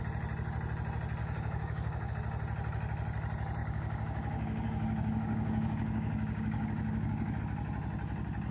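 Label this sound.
vehicle engine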